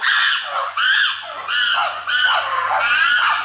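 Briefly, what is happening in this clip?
Chimpanzees screaming.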